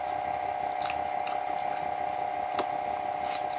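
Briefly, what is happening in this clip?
A steady hum runs throughout, with scattered soft clicks from eating fried chicken by hand.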